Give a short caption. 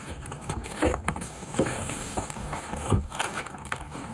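Corrugated cardboard shipping box being torn and pulled away from a large hardcover book: rustling tears and scrapes in stretches with short pauses, and a few sharp snaps.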